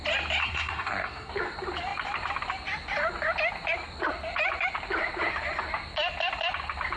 Fuyang Eco Park, Taipei City, Taiwan - Frogs chirping
In the park, Frog sound, Ecological pool
Zoom H2n MS+XY